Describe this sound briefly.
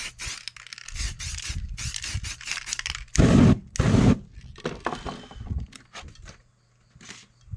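Aerosol spray-paint cans hissing in repeated bursts onto a paper stencil and poster board.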